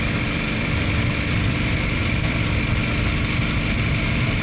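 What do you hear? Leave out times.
1931 Indian 101 Scout flathead V-twin running steadily under way at road speed, heard from the rider's seat.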